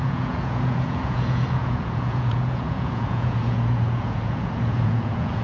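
Steady low hum of urban background noise, with a faint hiss above it.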